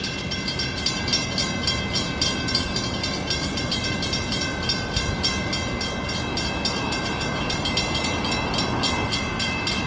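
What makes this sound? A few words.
crossing bell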